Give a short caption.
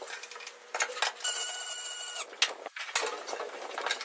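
MIG welding on an aluminium boat frame.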